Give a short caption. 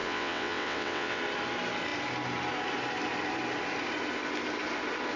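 Trifo Max Pet robot vacuum driving itself back to its charging dock.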